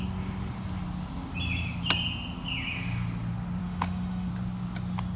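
A songbird singing short repeated phrases over the steady low drone of a distant lawnmower engine, with a few sharp light clicks of a metal pick working at a stuck connector pin in the GPS mount.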